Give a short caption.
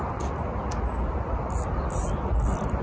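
Steady low rushing background noise.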